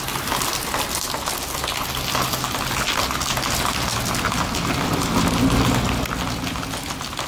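Footsteps swishing and crunching through tall, wet grass and weeds, a continuous irregular crackling rustle that fades out at the end.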